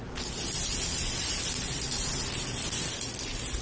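String paratha sizzling in oil on a hot dosa tawa, the sizzle starting suddenly about a third of a second in as the paratha is flipped onto the hot oiled griddle, with fine crackling throughout.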